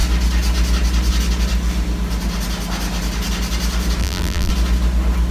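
Marker pen rubbing on paper in short strokes as it colours in, faint, over a steady low hum.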